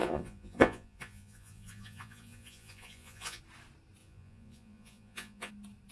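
Small handling sounds while applying facial toner: a soft click just under half a second in, a sharp knock a little later, then a few lighter clicks and taps as the toner is patted onto the face.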